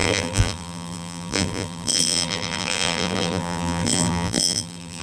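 Small glass beads clinking into a glass jar: a few sharp, ringing clinks, the loudest about two seconds in and another couple near four and a half seconds.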